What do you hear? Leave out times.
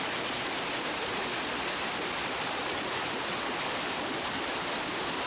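Mountain stream pouring down a rocky cascade: a steady, unbroken rush of falling water.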